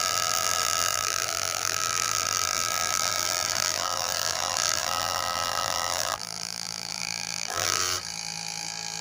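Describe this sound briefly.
Two small DC motors coupled shaft to shaft, one driving the other as a homemade generator, run with a steady electric whine and buzz at an unchanging pitch.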